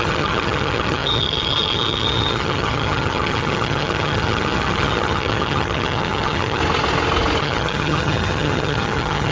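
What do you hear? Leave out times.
John Deere 5310 tractor's three-cylinder diesel engine idling steadily.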